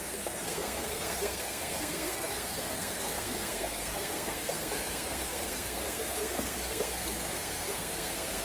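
Shallow, rocky river flowing and babbling over stones, a steady rushing water sound.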